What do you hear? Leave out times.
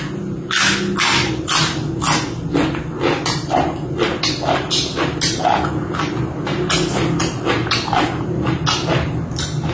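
Close-up mouth sounds of a person chewing raw chili peppers and fresh vegetables.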